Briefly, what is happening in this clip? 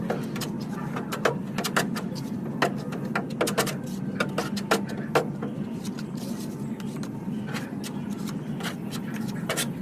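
Hand sanding of body filler on a steel car bonnet with a sanding block: many short, scratchy strokes over a steady low hum.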